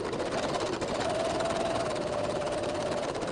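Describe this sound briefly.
Electric household sewing machine stitching.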